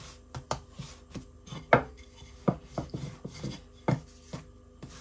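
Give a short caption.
Kitchen handling noises.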